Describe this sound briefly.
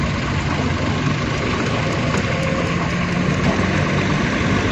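Forklift engine running steadily as it carries stacked lightweight concrete blocks, with a road roller's engine working alongside.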